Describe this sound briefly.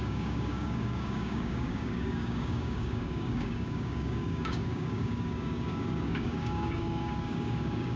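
Case CX80 excavator's diesel engine running steadily under load while it digs, heard from inside the cab, with a couple of sharp knocks along the way.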